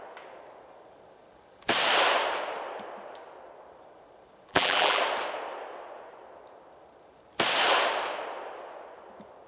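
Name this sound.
pistol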